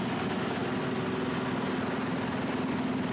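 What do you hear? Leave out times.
Many small single- and twin-cylinder garden tractor engines running together as a line of garden tractors idles and creeps along, a steady dense engine noise with no pauses.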